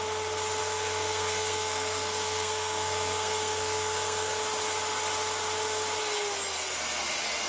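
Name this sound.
table saw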